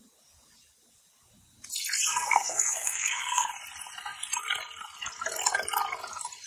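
Water poured from a jug into a glass bowl of dry red lentils, splashing and trickling; it starts about two seconds in and stops shortly before the end.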